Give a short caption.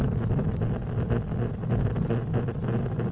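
Steady low wind buffeting and tyre rumble on a bicycle-mounted action camera as the road bike rolls over asphalt.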